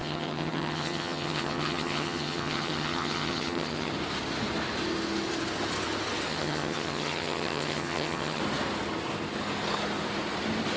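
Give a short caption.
Engine of concrete-placing machinery running steadily, a constant drone with a low steady hum.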